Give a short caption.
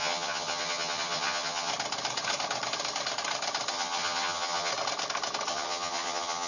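Model vertical steam engine running on compressed air and driving a 1930s Doll & Co tinplate mill by a drive line: a steady, fast mechanical clatter of the engine and the spinning mill wheel that does not change.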